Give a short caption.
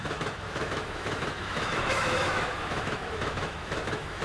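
KiHa 120 diesel railcar train running past.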